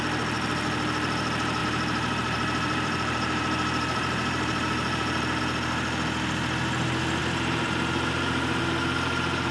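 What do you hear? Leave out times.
Compact tractor engine running steadily while it drives a rear rotary cutter through weeds, with a steady high whine over the engine.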